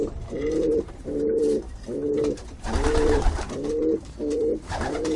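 Domestic pigeons cooing in short repeated phrases, about two a second. A burst of wing flapping comes about three seconds in.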